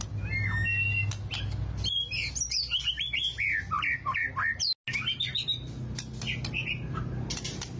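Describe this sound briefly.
White-rumped shama singing continuously: a fast, varied run of whistled and chattering phrases, one after another.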